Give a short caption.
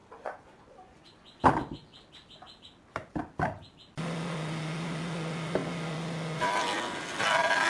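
Boards knocking and clattering as they are handled on a workbench.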